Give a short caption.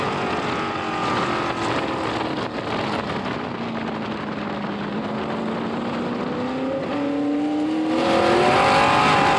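Onboard sound of a 1966 Corvette B Production race car's V8 engine at racing pace, its pitch climbing through the gears and dropping between them.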